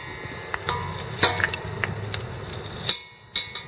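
A few light metallic clinks, some with a short ring, from a steel wrench knocking against the brass fittings of a propane bottle valve as a pigtail hose is unscrewed.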